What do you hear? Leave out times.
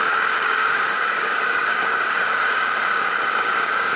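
Harley-Davidson V-twin motorcycle engine running steadily at cruising speed, with wind rush, as picked up by a camera mounted on the moving bike.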